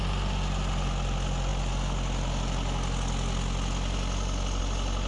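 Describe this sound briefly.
Lamborghini 874-90 tractor's diesel engine running steadily under load as it pulls a plough through wet, heavy soil.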